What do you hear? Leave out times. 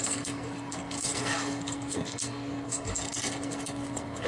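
Small plastic game chips clicking against each other and the tabletop as they are picked out of the box and set down. There are a few light clicks.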